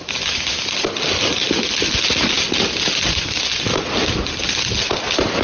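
Consumer fireworks going off: a sharp bang about a second in, another about four seconds in and three quick bangs near the end, with steady crackling from the bursting shells in between.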